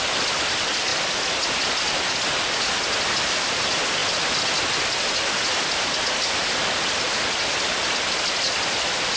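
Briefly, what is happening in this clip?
Heavy rain pouring down onto a pond's surface: a loud, steady hiss that never lets up.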